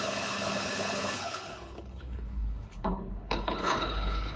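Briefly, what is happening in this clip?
A metal lathe runs with a steady motor whine while a light turning pass is taken along a 4140 steel Morse taper.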